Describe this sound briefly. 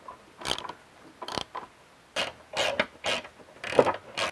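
Socket ratchet clicking in short runs as motorcycle front-end bolts are tightened, with scattered knocks of metal parts being handled and fitted.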